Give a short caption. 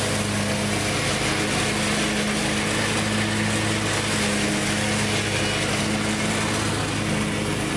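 Hustler Super Z60 zero-turn ride-on mower running steadily while mowing through deep grass.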